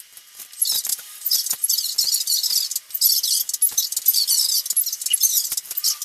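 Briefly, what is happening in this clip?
Plastic shell parts of a DJI Phantom 4 drone being handled and fitted together: scattered small clicks, with three longer spells of high scraping and rustling.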